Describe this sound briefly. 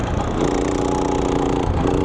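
Go-kart's small single-cylinder four-stroke engine running hard, heard close up from the driver's seat. Its pitch keeps rising and falling, with several short drops where the throttle is lifted for corners before it picks up again.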